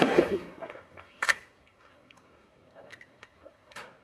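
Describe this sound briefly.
Shotgun fired at steel knockdown targets.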